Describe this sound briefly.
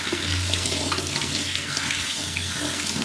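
Kitchen tap running in a steady stream onto a metal tea strainer and into a stainless steel sink as the strainer is rinsed clean.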